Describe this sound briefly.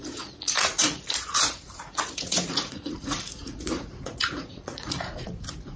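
People eating meat curry and rice close to the microphone.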